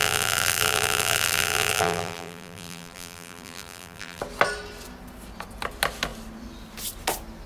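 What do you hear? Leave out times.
Macallister MSS125 scroll saw running steadily with an even, pulsing chatter as its blade cuts a circle through a wooden board.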